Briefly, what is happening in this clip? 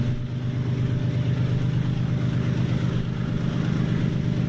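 BNSF diesel-electric locomotives working hard under heavy load, pulling a double-stack container train up a steep grade. A deep, steady engine drone grows louder as the units approach.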